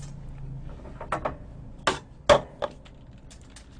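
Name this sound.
knock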